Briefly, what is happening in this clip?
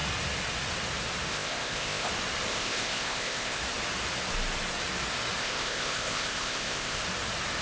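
Heavy thunderstorm downpour: rain hissing steadily.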